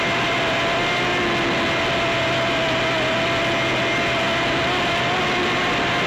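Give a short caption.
Model airplane's motor and propeller heard from the camera on board in flight: a steady, very loud whine that wavers slightly in pitch, over a constant rush of air on the microphone.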